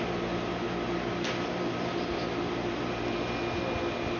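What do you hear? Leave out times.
Steady hum of tank machinery with a wash of moving water: the circulation pumps driving the current in a sea-turtle tank.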